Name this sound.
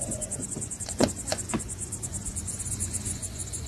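insect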